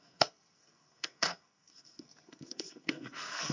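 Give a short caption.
A cardboard box being handled and opened by hand.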